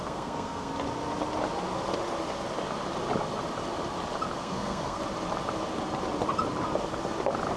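Four-wheel drive's engine running at low speed while it crawls over a rough dirt track, heard from inside the cabin, with scattered clicks and knocks as the body and gear rattle over the bumps.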